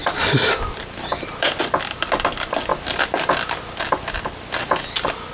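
Stiff clear plastic blister packaging being worked open by hand, crackling and clicking in a string of short, sharp clicks. A short breathy sound comes about half a second in.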